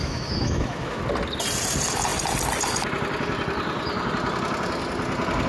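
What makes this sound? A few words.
motor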